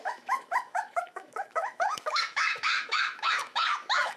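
Cane Corso puppies whining and yelping: a quick run of short, high rising-and-falling cries, about four a second, growing louder and harsher about two seconds in.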